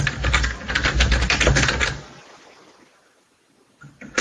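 Typing on a computer keyboard: a quick run of key clicks for about two seconds, then a pause, then two single clicks near the end.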